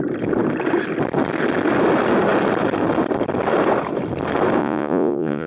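Whitewater rushing and churning around a camera submerged in a river rapid, a loud steady rush of water and bubbles. Near the end the rush drops away as the camera comes back up to the surface.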